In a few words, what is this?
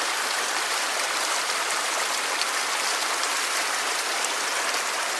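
river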